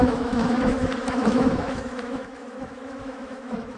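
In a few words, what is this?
honeybees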